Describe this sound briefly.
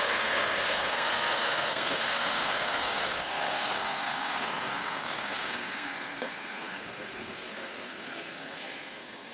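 Small gas turbine engine in a 5½-inch gauge model of the English Electric GT3 locomotive, running with a high whine over a jet-like hiss.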